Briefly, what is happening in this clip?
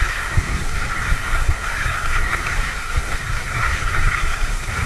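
Mountain bike rolling over a dirt trail, heard through a chest-mounted GoPro: a constant, uneven low rumble of wind and trail vibration, with a steady higher-pitched drone above it.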